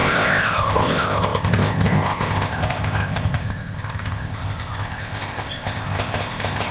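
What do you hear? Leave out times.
Classic trial motorcycle engines blipping the throttle, the pitch jumping up and falling back in short revs as riders work over the rocks and slopes of a trial section, running lower and steadier between the revs.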